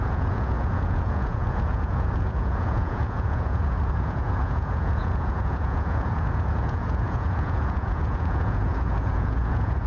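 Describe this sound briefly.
Wind buffeting an outdoor microphone: a loud, steady low rumble with a rushing hiss above it.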